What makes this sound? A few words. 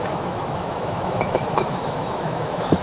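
bricks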